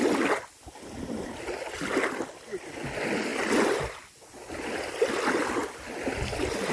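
Small river waves lapping at the shore, a soft swell of water noise every second or two.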